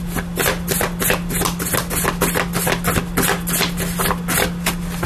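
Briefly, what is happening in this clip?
A deck of tarot cards being shuffled by hand.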